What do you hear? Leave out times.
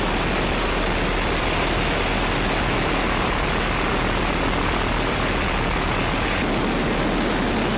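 Steady rushing noise of helicopter turbine engines and rotors, with a constant low hum underneath.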